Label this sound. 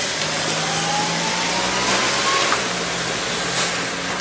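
car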